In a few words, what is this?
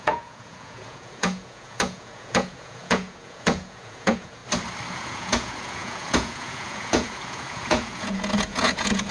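bamboo cutting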